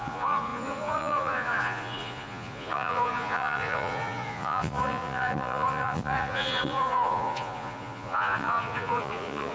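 Untranscribed voices talking throughout, with a handful of sharp knocks of a butcher's knife against a wooden chopping block as goat meat is cut, most of them between about four and a half and seven seconds in.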